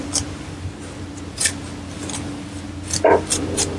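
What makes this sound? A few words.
comb scratching scalp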